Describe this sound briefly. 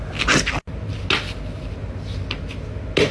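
Fidget toys (a pop-it and squishy stress balls) being tapped and handled.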